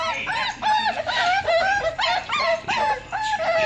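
Pit bull puppies whining and yelping to get out of the crate: a run of short, high cries, about three a second, each rising then falling in pitch.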